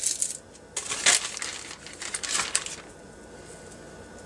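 Metal costume jewelry clinking and a clear plastic zip-top bag crinkling as a hand rummages and pulls out a chain bracelet. The rustling and clinking comes in a few bursts, loudest a little over a second in, and it is quieter after about three seconds.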